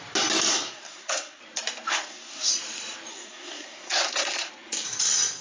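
A spoon scraping roasted fenugreek seeds out of an aluminium kadai: a series of short, irregular scrapes and clinks against the pan, with the dry seeds rustling.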